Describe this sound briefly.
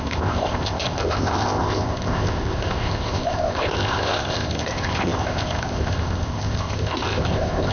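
Kayak paddles dipping into the water.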